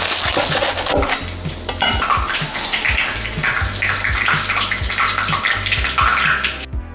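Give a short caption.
A knife cuts through the crisp deep-fried flour-tortilla shell of a chimichanga on a wooden cutting board, making a dense crackling crunch.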